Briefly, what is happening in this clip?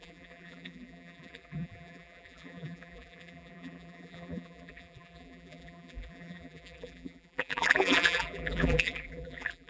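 Underwater sound heard through a GoPro dive housing: a muffled low rush of water.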